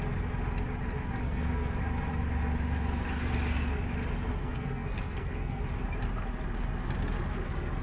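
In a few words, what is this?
vehicle engine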